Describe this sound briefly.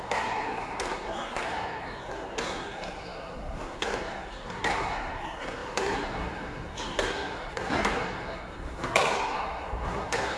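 Squash rally.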